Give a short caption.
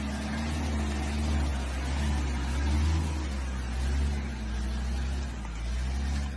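Mitsubishi L300 pickup's diesel engine running under load as the laden four-wheel-drive truck churns through deep mud: a steady low drone whose pitch wavers slightly.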